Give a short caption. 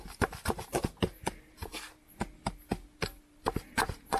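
Knife chopping food on a cutting board.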